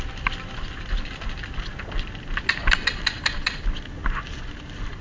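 Footsteps moving quickly over dry dirt and through brush, with irregular taps and rustles and a quick run of sharp clicks a little past halfway.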